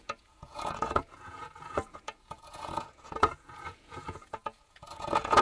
walk through the village with binaural microphones, from time to time manipulating objects. recorded together with Ginte Zulyte. Elke wearing in ear microphones, Ginte listening through headphones.
Portugal